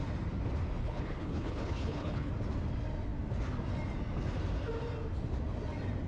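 Double-stack intermodal freight train passing close: a steady, loud rumble and rattle of loaded container well cars rolling on the rails, with a few faint knocks from the wheels and cars.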